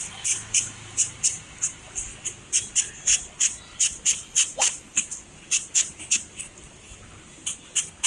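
A knife blade cutting through the sole of a rubber Hawai flip-flop, heard as a run of short clicks, irregular, about three a second.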